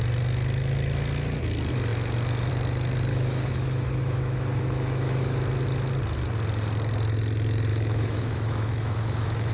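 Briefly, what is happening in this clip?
A 2004 Harley-Davidson Sportster XL883's air-cooled V-twin runs loud through shotgun exhaust pipes with baffle inserts.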